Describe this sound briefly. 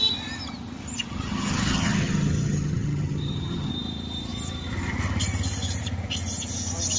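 Motor vehicles passing on the road.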